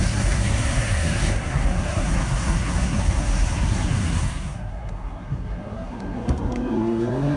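Car engine at full throttle with heavy wind and road rush from a street-racing run. About four and a half seconds in it cuts to a quieter, steady engine hum inside a car cabin, with a short rising rev near the end.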